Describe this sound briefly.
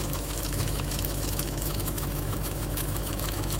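Guinea pig chewing foxtail grass stems: faint, rapid fine crunching clicks that go on and on.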